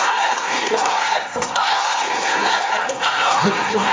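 Small wrestling crowd shouting and yelling, many high-pitched voices, children's among them, overlapping.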